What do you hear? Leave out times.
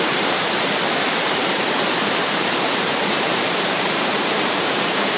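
Mountain stream rushing over boulders below a small waterfall: loud, steady water noise.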